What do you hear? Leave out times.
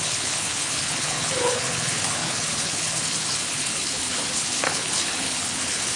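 Beef and vegetables sizzling and bubbling in broth on a hot tabletop grill pan, a steady crackling hiss.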